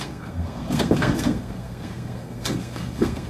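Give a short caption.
Scattered clicks and knocks of things being handled, as when packing up and shutting drawers or cupboards.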